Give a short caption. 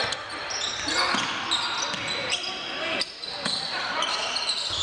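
Basketball being dribbled on a hardwood court, with sneakers squeaking and players and spectators calling out indistinctly, echoing in a large gym.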